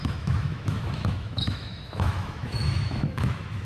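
Basketball being dribbled on a hardwood gym floor: a run of separate bounces, with two short high squeaks in the middle.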